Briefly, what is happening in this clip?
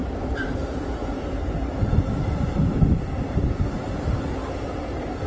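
Freight train wagons passing at speed close by: a steady rumble and rattle of wheels on the rails.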